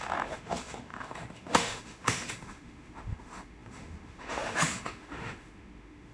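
Fingers scratching and picking at a cardboard box, then pulling open a cardboard flap: irregular short scrapes and rustles of cardboard, a few of them sharper.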